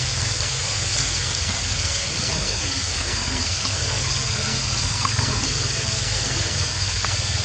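Steady outdoor background noise: an even hiss with a low rumble underneath and no distinct events.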